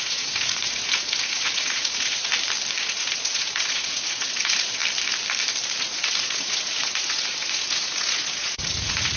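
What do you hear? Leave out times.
Heavy rain, with runoff water pouring off the eaves of a traditional Korean tiled temple roof.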